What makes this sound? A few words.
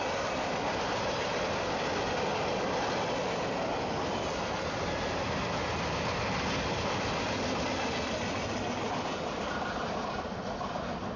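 freight train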